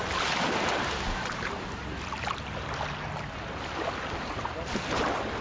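Small waves washing up on a pebbly sand shore over a steady surf hiss, with a louder wash about half a second in and another about five seconds in.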